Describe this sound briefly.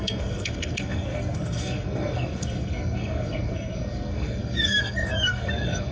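Akita puppies squeaking while they nurse and jostle against their mother.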